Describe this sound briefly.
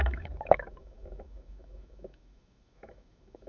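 Underwater handling noise from a speared brown meagre on the spear shaft and line: three spells of muffled knocking and rustling, the first the loudest, with one sharp click in it.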